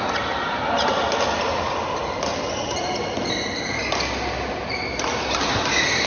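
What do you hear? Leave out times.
Badminton hall sounds: scattered sharp smacks of rackets hitting shuttlecocks and short high squeaks of court shoes on the floor, over a steady din of the hall.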